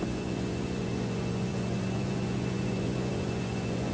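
Steady, faint electrical mains hum with a thin high whine above it, over soft hiss. Typical of the background of an old analogue video recording.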